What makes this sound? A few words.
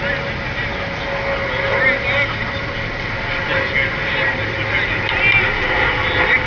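airplane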